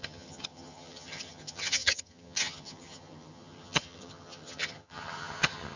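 Skateboard wheels rolling on asphalt, with a few sharp clacks of the board and a louder burst of clattering about one and a half seconds in.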